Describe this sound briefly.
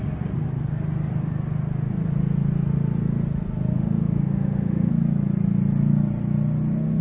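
A motor vehicle engine running nearby as a steady low rumble.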